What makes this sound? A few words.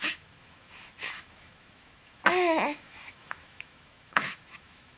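baby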